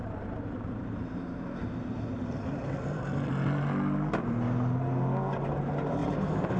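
SUPER GT race cars braking into the chicane, their engines coming down through the gears and growing louder as they approach. A single sharp crack cuts through about halfway.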